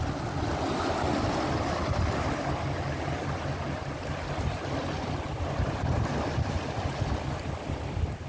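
Water rushing and churning as it is let through a canal lock gate into the next lock chamber, so that the water levels even out. The rush eases slowly.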